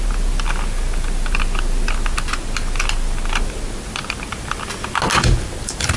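Plastic clicks of a Rubik's Metallic 3x3 cube: a few faint clicks while it is handled, then about five seconds in, a rapid run of loud clacks as its layers are turned fast in a timed speedsolve.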